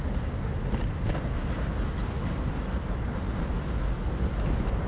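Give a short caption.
Wind rushing over the microphone of a camera riding on a moving bicycle, mixed with road traffic noise.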